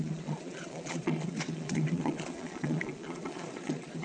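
Handling noise from a fishing rod, line and spinning reel being worked by hand: irregular clicks and rustles, some louder knocks, over a low rumble.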